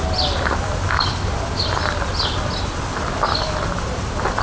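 A bird calling with a short, high chirp repeated about once every second or less, over soft footsteps on gravel.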